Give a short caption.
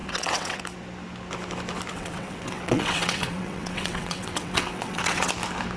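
Plastic bag of tapioca flour crinkling as it is handled and tipped out, in a series of short rustling bursts that come and go.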